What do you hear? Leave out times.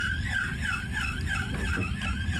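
A spinning reel being cranked to retrieve a lure.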